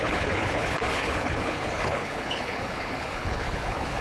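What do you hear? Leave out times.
Outdoor city ambience: a continuous, uneven low rumble typical of wind on the microphone and road traffic.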